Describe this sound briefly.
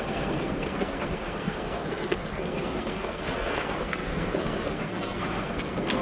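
Steady wind noise with small waves lapping, an even rushing hiss with no distinct events.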